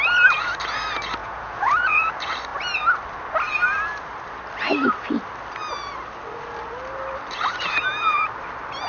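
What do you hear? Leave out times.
Norwegian Forest Cat kittens mewing, short high mews one after another.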